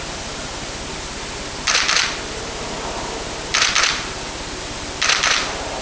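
Camera shutter firing three times, a second and a half to two seconds apart, each shot a quick double click, over faint steady room tone.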